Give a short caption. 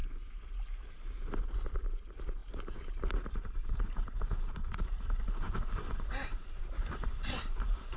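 Wind buffeting the microphone, with water rushing and splashing around a stand-up paddleboard as it rides a wave.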